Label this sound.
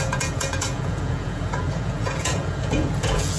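frying pan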